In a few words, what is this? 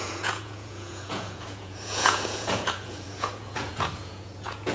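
breathing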